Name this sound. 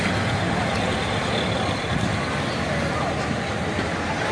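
car engine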